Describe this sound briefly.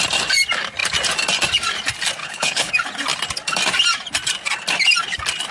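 Cast-iron hand water pump being worked stroke after stroke, its handle and linkage squealing and clanking, metal on metal.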